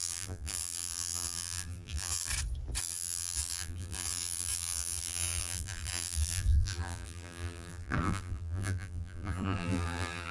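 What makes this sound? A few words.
aerosol spray can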